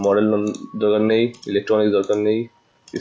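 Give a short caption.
A person speaking in tutorial narration, with computer mouse clicks.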